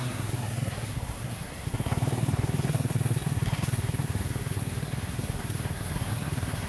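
A motor engine running steadily with a low, evenly pulsing hum that grows louder about two seconds in.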